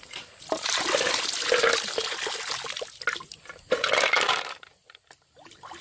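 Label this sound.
pouring water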